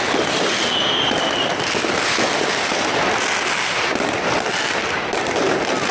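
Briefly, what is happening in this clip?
Many consumer fireworks going off at once: a continuous dense crackle of firecrackers and rocket bangs.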